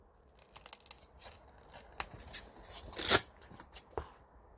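Hook-and-loop sanding disc ripped off the pad of a Parkside PEXS 270 C3 random orbital sander: one short, sharp rip about three seconds in. Light rustles and clicks of the paper disc being handled against the pad come before and after it.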